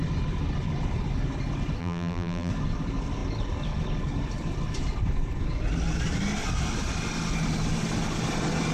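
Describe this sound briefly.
Volvo asphalt paver and a tipping dump truck running together while the truck feeds the paver's hopper: a steady heavy diesel engine noise.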